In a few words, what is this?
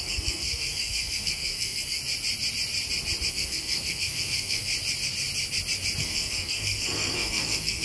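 cicada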